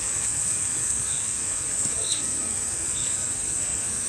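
Steady high drone of summer insects, most likely cicadas, with three or four short high bird chirps over a low outdoor murmur.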